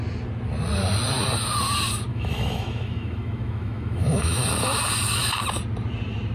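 A man snoring in his sleep: two long snores about three seconds apart, with a sharp click near the end of the second.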